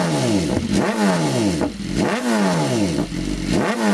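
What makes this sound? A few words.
motorcycle engine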